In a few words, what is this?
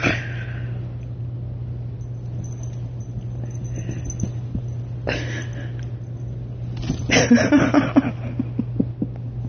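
laughter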